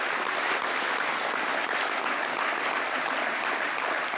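Conference audience applauding steadily, many hands clapping at once without a break.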